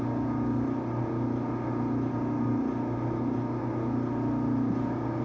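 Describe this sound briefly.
Steady mechanical hum with several constant tones, like a machine or vehicle running.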